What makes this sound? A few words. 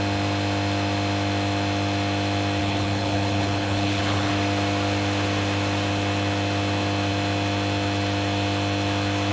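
ballast choke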